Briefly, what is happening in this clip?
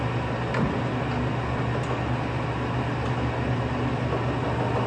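Turret lathe running steadily while its turret tools turn a metal blank.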